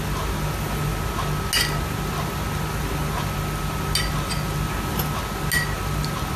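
Metal spoon clinking against a small drinking glass three times, at intervals of about two seconds, over a faint steady hum.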